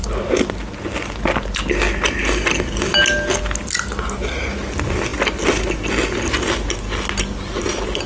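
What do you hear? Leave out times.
Close-miked chewing and crunching of milk-soaked, chocolate-filled cereal pillows eaten by the spoonful, in many short irregular crackles. Now and then a metal spoon clinks against the glass bowl with a brief ring.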